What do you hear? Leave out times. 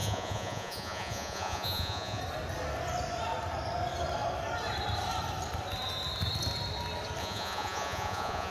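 A basketball being dribbled and sneakers squeaking on a hardwood gym floor during a game, with indistinct voices of players and spectators throughout, all echoing in a large gym.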